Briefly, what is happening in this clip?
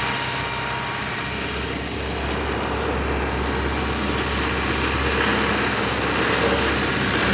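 Four-wheel-drive vibratory roller running: a steady diesel engine drone with a strong low hum underneath, shifting a little in pitch now and then.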